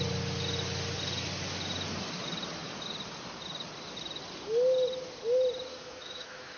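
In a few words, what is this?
crickets and owl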